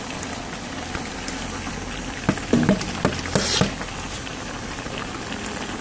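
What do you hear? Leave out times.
A faint steady hiss broken by a few sharp knocks or pops.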